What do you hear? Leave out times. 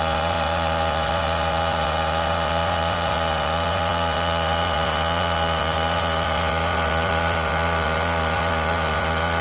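Tata-branded portable car tyre inflator's small electric compressor running with a steady, even hum as it pumps up an under-inflated car tyre, working against the rising tyre pressure.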